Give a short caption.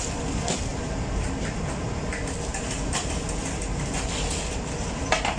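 Steady low hum of bakery machinery, with scattered short rustles and light knocks as bread rolls and plastic bags are handled on a worktable.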